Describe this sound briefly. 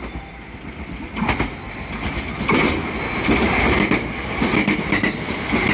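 Limited-express electric train passing through the station.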